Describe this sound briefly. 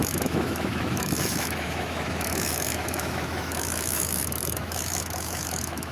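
Fishing boat's engine running steadily under wind and rushing water while a hooked fish is played on rod and reel.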